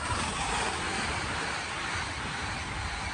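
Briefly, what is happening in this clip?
High-speed electric passenger train passing at speed close by.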